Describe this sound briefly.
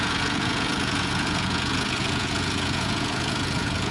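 Engine of a Vogel&Noot Jet 3 Hydro walk-behind motor mower running steadily while it mows grass with its sickle bar.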